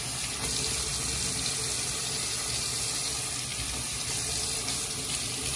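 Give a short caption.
Kitchen faucet running in a steady stream into a stainless steel sink, splashing over a gutted fish being rinsed out by hand.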